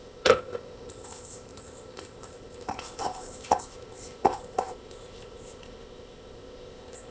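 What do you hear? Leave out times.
Stainless steel bowl and chopsticks clinking and knocking as washed rice is scraped and tapped out of the bowl into a clay pot. The knocks come at irregular intervals.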